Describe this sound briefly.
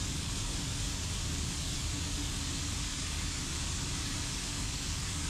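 Shelled corn pouring out of a hopper-bottom grain trailer through a steel pit grate: a loud, steady rushing hiss.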